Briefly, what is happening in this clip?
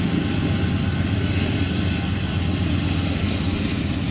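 Loaded iron ore train rolling by on steel rails: a steady rumble of the heavy hopper cars.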